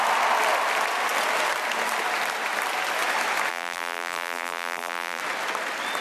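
A large crowd applauding and cheering, dense clapping that slowly eases off, with a few voices crying out over it.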